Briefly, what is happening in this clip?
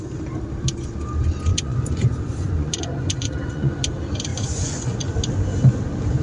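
Car cabin noise while driving: a steady low engine and road rumble.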